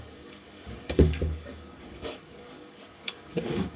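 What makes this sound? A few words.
cordless drill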